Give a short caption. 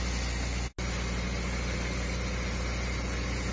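The crane truck's engine runs steadily, a low drone that powers the hydraulic grab arm.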